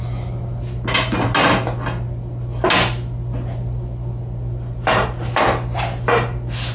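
Wooden canvas stretcher bars and a steel carpenter's square being handled and laid against each other: a series of short knocks and clacks, the loudest about two and a half seconds in, over a steady low hum.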